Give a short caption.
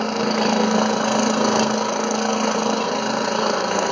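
Scroll saw running steadily, its reciprocating blade cutting through MDF.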